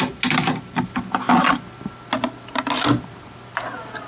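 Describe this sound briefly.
Irregular mechanical clicks and clunks from cassette decks and a cassette head demagnetiser being handled: transport keys pressed and the cassette moved. They come in a dense run early on.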